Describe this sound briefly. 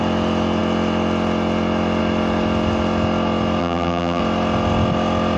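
Small portable air compressor running steadily, a constant motor hum with many steady tones, supplying air to a paint spray gun.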